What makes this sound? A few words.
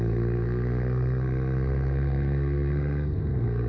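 motorcycle engine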